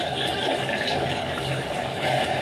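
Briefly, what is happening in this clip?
Chicken pieces simmering and bubbling in their broth in an aluminium pot while a wooden spatula stirs through them.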